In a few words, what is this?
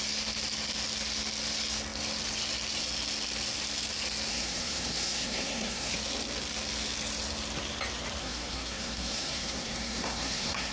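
frying sausages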